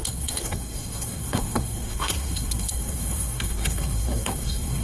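Irregular sharp metal clicks and clinks of a hand wrench working on the sprocket nuts of a Honda Supra X 125 as they are tightened, over a steady low rumble.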